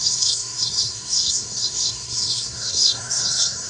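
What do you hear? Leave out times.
Sparrows chirping rapidly and continuously, a dense chatter of many overlapping high calls.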